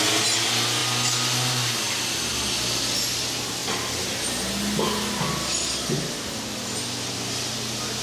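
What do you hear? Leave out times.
2015 Toyota Corolla's 1.8-litre four-cylinder engine running.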